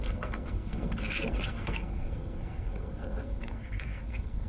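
A Blu-ray bonus disc and its plastic packaging being handled by hand: scattered light clicks and taps, clustered in the first half and again near the end, over a low steady rumble.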